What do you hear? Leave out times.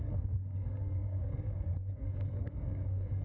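Steady, loud low rumble and hum of a bicycle rolling along a concrete path, picked up through a seat-post-mounted GoPro in its housing: tyre and frame vibration and wind on the camera, with small ticks from bumps in the path.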